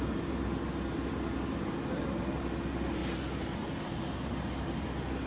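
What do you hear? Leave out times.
Mack truck's engine running at a steady speed, driving a Schwing truck-mounted concrete pump.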